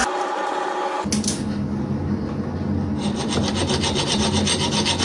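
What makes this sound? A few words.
hand file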